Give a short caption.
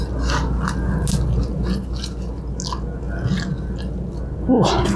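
Close-miked chewing of thick-crust cheese pizza.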